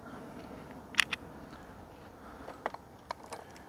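A few light metallic clicks and taps as a chainsaw's bar and chain are handled by hand, the two sharpest a little over half a second in.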